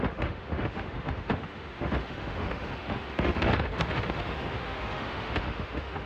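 Tornado wind blowing hard across the phone's microphone, with repeated bangs and clatter of flying debris striking things.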